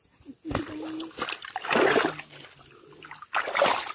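Water splashing and sloshing in uneven bursts as a landed rohu is handled in a net bag in shallow water, the loudest splashes about two seconds in and again near the end.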